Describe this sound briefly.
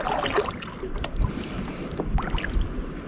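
Kayak paddle stroking through the water: a few quiet strokes, each with a soft splash and water dripping off the blades.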